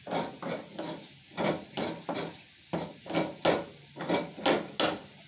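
Coconut flesh being scraped out of a half shell over a plate by hand, in short scraping strokes about three a second, somewhat irregular.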